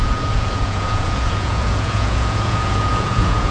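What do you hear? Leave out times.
City street ambience: a steady low rumble of traffic.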